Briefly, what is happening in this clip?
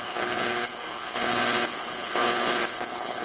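AC TIG welding arc on aluminium from a Sanjoe TIG200 AC/DC in pulse mode.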